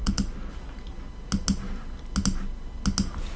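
Computer mouse button clicking four times, each click a quick press-and-release pair, as word tiles are selected one after another.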